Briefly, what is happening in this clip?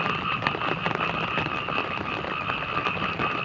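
Night rain falling as a dense, even crackle of drops, under a steady chorus of frogs calling at two high pitches without a break.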